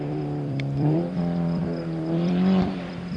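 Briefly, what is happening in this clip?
Mitsubishi Lancer rally car's engine revving hard and dropping again and again as it accelerates out of and lifts into corners, the pitch climbing and falling many times. It grows louder whenever the car passes close.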